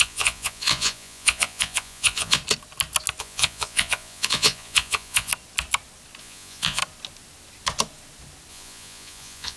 Sound effects > Other mechanisms, engines, machines
Very slow typing on a mechanical keyboard. Recorded using a Pyle PDMIC-78
computer, key, keyboard